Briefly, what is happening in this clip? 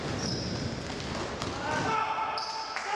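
Futsal players shouting to one another, the voices echoing in a large sports hall, with the thuds of the ball being kicked and bouncing on the wooden floor.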